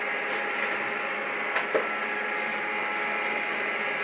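Gene Cafe CBR-101 home coffee roaster running mid-roast, a steady whirring hum from its fan and heater with the green beans tumbling in the rotating chamber, just before first crack. Two faint clicks a little under two seconds in.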